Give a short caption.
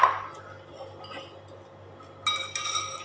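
Tableware clinking during a meal.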